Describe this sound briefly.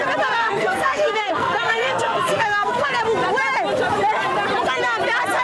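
Crowd of voices talking and shouting at once, with one woman's voice loud and close over the chatter.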